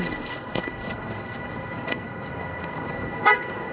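One short car-horn chirp from a Nissan sedan about three and a half seconds in, the signal of a remote key fob locking or unlocking it as its lights flash. A few faint clicks are heard earlier.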